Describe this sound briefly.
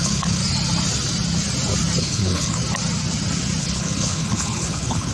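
A steady low hum like an engine running, with a faint high whine over it and a couple of soft clicks.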